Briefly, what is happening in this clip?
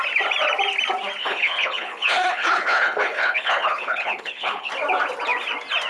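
A flock of chickens clucking and chattering continuously, many birds calling at once.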